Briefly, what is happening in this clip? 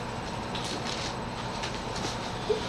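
Steady background hiss with a faint constant hum, broken by scattered soft rustles and light clicks of handling.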